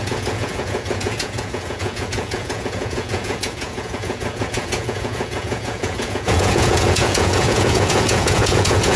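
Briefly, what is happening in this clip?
A small engine-driven machine running steadily with a rapid, even clatter of clicks.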